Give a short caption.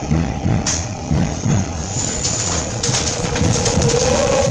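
Seoul Subway Line 6 train pulling away from a hold, heard inside the passenger car. Low knocks and rumble come from the running gear early on.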